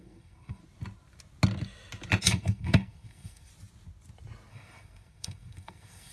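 Adjustable spanner clicking and clinking against the metal collar of a rivet tool's 90-degree angle attachment as the collar is tightened: a quick run of sharp clicks between about one and a half and three seconds in, and one more near the end.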